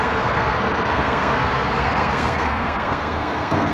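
Steady urban road traffic noise: an even wash of cars driving past, with no firework bangs standing out.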